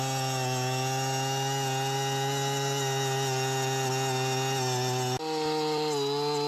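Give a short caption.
Earthquake one-man earth auger's 43cc two-stroke engine running at high throttle while the auger bores into soil. Its pitch sags a little now and then as the bit takes the load.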